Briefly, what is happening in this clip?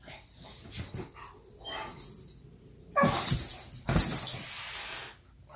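Dog whimpering in short, uneven bursts.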